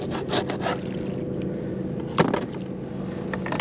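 A steady low hum with scattered clicks and knocks as fishing rods, line and tackle are handled aboard a boat. The loudest knock comes about halfway through, and a quick run of clicks comes near the end.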